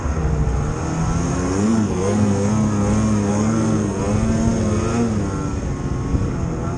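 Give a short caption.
Snowmobile engine under throttle while riding through deep powder snow.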